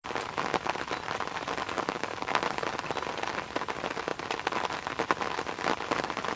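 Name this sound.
rain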